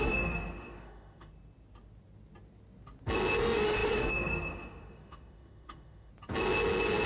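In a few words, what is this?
telephone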